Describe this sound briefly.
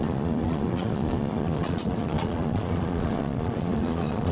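Passenger express train heard from aboard its coach while running into a station: a steady rumble of wheels on rail with a low hum. Sharp ticks and clicks come in clusters, as the wheels run over points and crossings at the junction approach.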